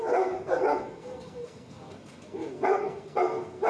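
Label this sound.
dog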